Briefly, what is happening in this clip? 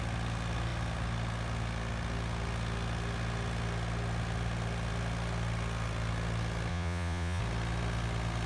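Ford 4600 tractor's three-cylinder diesel engine running steadily under load as it pulls a heavily overloaded sugarcane trolley, with an even hiss of road and wind noise over it.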